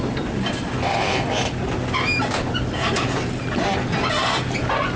Marina, Red Bridge State Recreation Area, Amboy, IN, USA - Boats docked at the marina, Red Bridge State Recreation Area
Boats docked at the marina, Red Bridge State Recreation Area. Recorded using a Zoom H1n recorder. Part of an Indiana Arts in the Parks Soundscape workshop sponsored by the Indiana Arts Commission and the Indiana Department of Natural Resources.